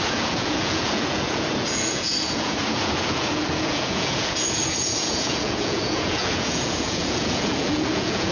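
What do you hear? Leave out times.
Freight train of autorack cars rolling past close by: a steady rumble of steel wheels on the rails, with high-pitched wheel squeal breaking in now and then.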